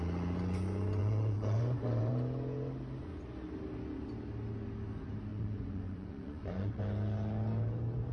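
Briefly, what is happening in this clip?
Mercedes-Benz 1620 truck's diesel engine through a straight-through exhaust, pulling away and working up through the gears: the pitch climbs in each gear and drops back at each shift.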